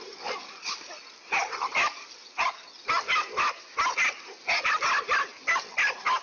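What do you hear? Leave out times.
Several dogs barking and yipping in an excited, aggressive chorus at a snake they have surrounded.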